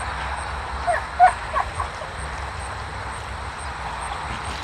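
A quick cluster of short animal calls about a second in, the loudest near the middle of the cluster, over a steady low rumble.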